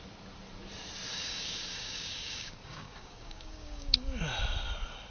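A hiss of air in a semi truck's cab lasting about two seconds, the kind heard when the air brakes release while the truck creeps along. Near the end comes a short whine that slides down in pitch.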